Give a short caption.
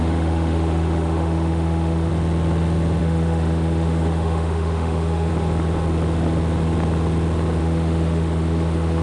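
Cessna 172 Skyhawk engine and propeller at takeoff power during the takeoff roll and climb-out, heard from inside the cabin as a loud, steady drone.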